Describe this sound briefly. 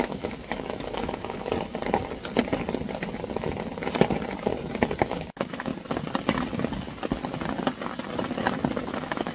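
Heavy rain falling steadily, a dense crackle of drops striking a surface close to the microphone.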